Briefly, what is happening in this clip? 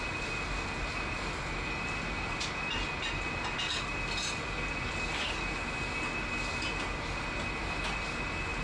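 Steady roar of a restaurant kitchen's exhaust hood and gas range, with a steady high whine over it and a few light clinks of utensils.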